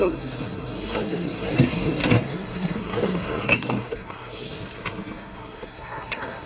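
Scale RC rock crawlers creeping over rock: a low electric-motor and gear whine under the scrape of tyres and chassis on stone, with a few sharp knocks near two seconds in and again near four seconds.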